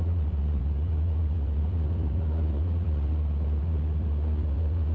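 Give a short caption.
Cessna A152 Aerobat's four-cylinder Lycoming O-235 engine running steadily at low power, heard from inside the cabin.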